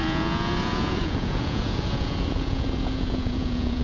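2006 Yamaha R1's inline-four engine accelerating, its pitch rising for about a second, then dropping to a lower, steady note that eases slowly down, over heavy wind noise on the helmet-mounted microphone.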